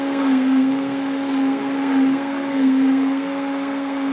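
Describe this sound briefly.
Countertop blender blending berries and chia seeds.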